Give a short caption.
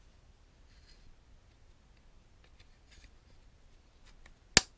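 Small plastic interior parts of a 1/18 scale diecast car being handled and fitted together by gloved hands: faint rustles and light scrapes.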